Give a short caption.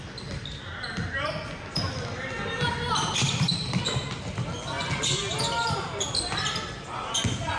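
Basketball game sound in a large, echoing gym: a basketball bouncing on the hardwood floor amid calls and shouts from players and spectators.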